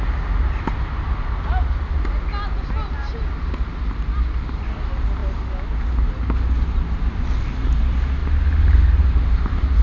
tennisbaan, verkeer
tennis court